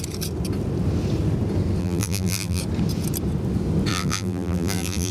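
A metal fork clinking and scraping against aluminium camping pots as spaghetti and cockles are served out, a few light clinks spread through, over a steady low rumble.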